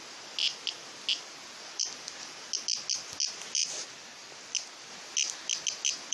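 Cicada giving short, sharp buzzy squawks in irregular bursts, some in quick runs of three or four: distress calls of a cicada seized by a praying mantis.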